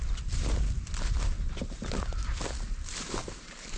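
Footsteps of a person walking through pasture grass, an uneven series of soft steps and swishes.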